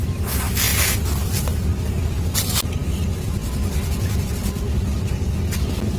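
Hands scraping and rubbing dry, powdery dust in a plastic tray, with a couple of brief gritty scrapes in the first three seconds, over a steady low rumble.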